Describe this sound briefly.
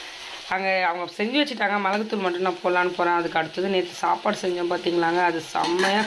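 A woman singing unaccompanied, long held notes with a wavering pitch.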